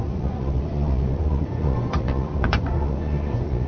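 A metal spoon clicking a few times against a glass measuring cup while mixing flour and water, the clicks falling about two seconds in and just after, over a steady low background rumble.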